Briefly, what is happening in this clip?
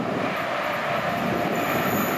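HŽ series 1142 electric locomotive hauling passenger coaches as it approaches, its rumble and rail noise growing steadily louder.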